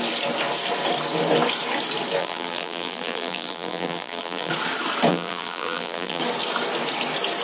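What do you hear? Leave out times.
Kitchen tap running steadily into a stainless steel sink while hands rinse sea squirt flesh under it and pour the rinse water through a colander.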